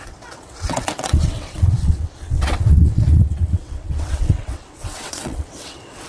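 Courgette plant leaves and stems rustling as a courgette is tugged off the plant, with a few short sharp rustles, over irregular low rumbling from wind on the microphone.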